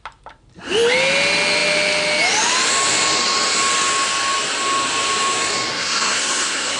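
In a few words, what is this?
vacuum cleaner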